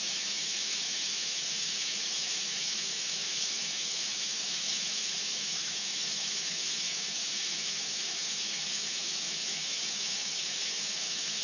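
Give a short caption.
Shower running: a steady, unbroken spray of water from the shower head.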